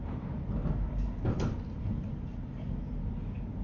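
Stockholm Metro C30 train running at speed, heard inside the carriage: a steady low rumble, with a sharp click about one and a half seconds in.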